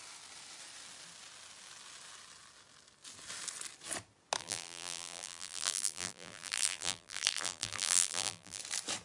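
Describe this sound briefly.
Hands pressing and poking slime.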